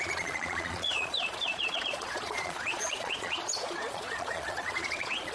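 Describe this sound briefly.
Domestic canary singing, phrase after phrase of fast repeated trills and chirps, over a steady trickle of running water.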